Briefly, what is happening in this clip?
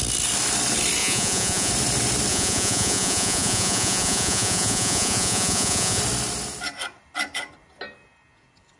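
A bandsaw cutting through quarter-inch-wall steel angle.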